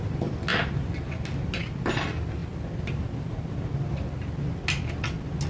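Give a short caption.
Small plastic clicks and snaps as a blue plastic LED cap-light housing is pried open and taken apart by hand. The clicks are irregular, with a few sharper snaps among them, over a steady low hum.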